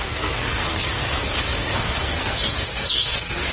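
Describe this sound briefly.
Small birds chirping in short, high, quick series.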